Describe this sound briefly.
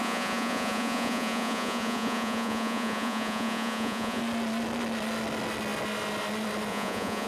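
Honda CBR600RR inline-four sportbike engine running at high revs, heard on board at track speed over a steady rush of wind.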